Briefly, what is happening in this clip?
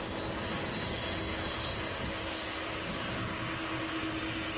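Boeing 767-300's twin jet engines running at low thrust as the airliner taxis: a steady rumble with a high whine and a lower hum, easing slightly in loudness.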